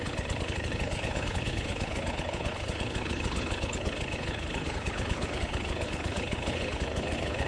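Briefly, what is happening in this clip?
Enduro motorcycle engine running steadily at idle, without revving.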